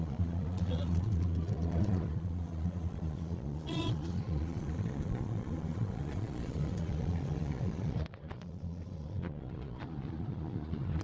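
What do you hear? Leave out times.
Steady low rumble of a Toyota car's engine and tyres heard from inside the cabin while driving, the tachometer at about 2,000 rpm.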